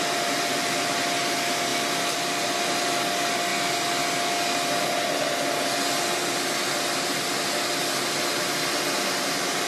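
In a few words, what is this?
shop vacuum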